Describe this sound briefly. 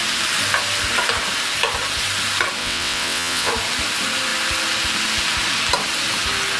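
Diced bell peppers, red onion and fresh tomatoes sizzling in a metal skillet while a metal spoon stirs them.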